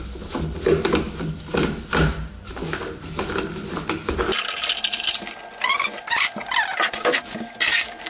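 Knocks, clatter and scraping as an old sisal-wrapped scratching post and its wooden platform are handled and twisted apart on a workbench. A few short rising squeaks come a little past the middle.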